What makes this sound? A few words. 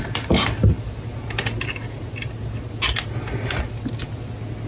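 pliers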